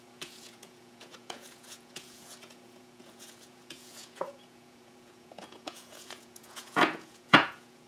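A deck of tarot cards being handled: soft clicks and rustles as cards are picked up and slid into the deck, then two sharp knocks about half a second apart near the end as the deck is squared. A faint steady hum lies underneath.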